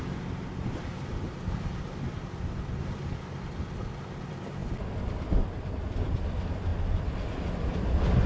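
Wind buffeting the microphone, a steady low rumble that grows louder near the end, with a single thump about five seconds in.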